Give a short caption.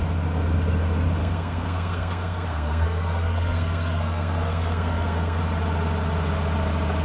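Bulldozer's diesel engine running steadily under load as it pushes sand and rock, with short high-pitched squeals of its steel tracks coming and going.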